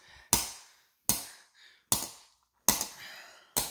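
A white plastic slotted spoon striking a plastic TV remote control: five sharp knocks, one a little under every second.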